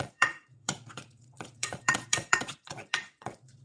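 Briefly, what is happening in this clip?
Wooden spoon stirring instant jjajang noodles and their sauce in a nonstick pot, with many quick clacks and scrapes against the pot and a light sizzle. A low steady hum runs underneath and drops out several times.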